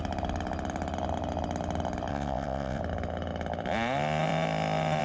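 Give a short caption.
Chainsaw running up in the tree. It runs at a low, steady note.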